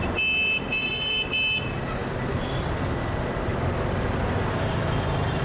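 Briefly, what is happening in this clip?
Busy city street traffic heard from a moving vehicle: a steady din of engines and road noise, with horns honking now and then.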